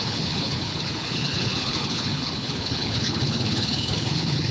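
Street traffic with small motorcycle engines running close by: a steady engine rumble over road noise.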